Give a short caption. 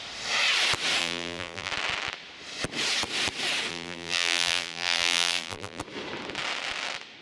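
Nine Nico ring rockets fired together from a tapematch fuse.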